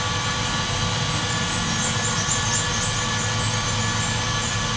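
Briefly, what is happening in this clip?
Steady running noise inside a moving cable car cabin: a low hum with a faint held whine.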